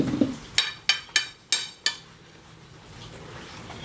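Metal spoon knocking and clinking against a ceramic plate while food is served: a couple of dull knocks, then about five sharp clinks within the first two seconds, followed by quieter handling.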